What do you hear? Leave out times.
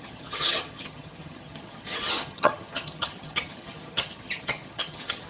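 Close-up eating of roast chicken by hand: irregular wet smacking, chewing and tearing of meat and skin, a run of short sharp clicks at uneven intervals.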